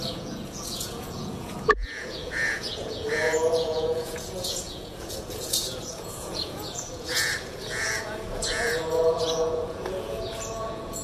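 Birds calling outdoors: one call repeated three times in quick succession, twice, over many short high chirps from small birds; a single sharp click about one and a half seconds in.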